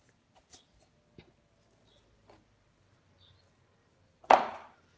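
Hands squeezing and gathering a moist ground-almond filling in a bowl: faint, sparse rubbing and small clicks. One short, loud sound comes about four and a half seconds in.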